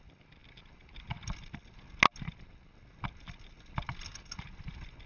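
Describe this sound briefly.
Mountain bike running fast downhill over a rough dirt and rock trail, over a steady low rumble: the bike rattles and knocks over bumps and stones.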